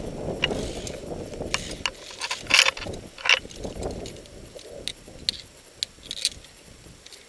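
Metal climbing gear clinking, probably carabiners against the steel safety cable, with two loud sharp clinks about three seconds in and a few lighter ticks after. Scuffing and rustling of movement on the rock in the first two seconds.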